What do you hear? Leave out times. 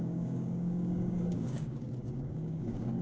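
Ford Fiesta ST180's Stage 4-tuned 1.6-litre turbocharged four-cylinder engine driven hard, heard from inside the cabin. Revs climb and fall again and again.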